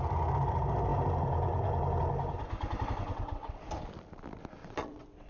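Royal Enfield Himalayan's single-cylinder engine running at low speed as the motorcycle pulls in and stops. The engine sound drops away about two and a half seconds in, followed by a couple of sharp clicks near the end.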